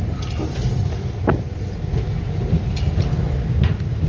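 Low, steady rumble of a car's engine and tyres heard from inside the cabin as it drives slowly, with a few brief ticks or creaks.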